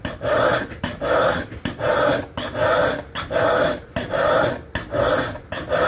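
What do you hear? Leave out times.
Mill file draw-filing the bevel of a steel single-bevel broadhead on a bench.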